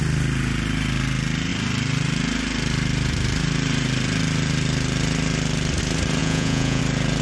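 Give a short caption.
Bolens ST110 garden tractor's engine running as the tractor is driven, its pitch dipping and rising several times with the load and throttle, with a few brief knocks.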